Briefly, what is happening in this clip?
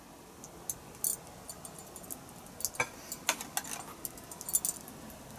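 A metal spoon clinking and scraping against an open tin can while cherry pie filling is spooned out, in short irregular taps.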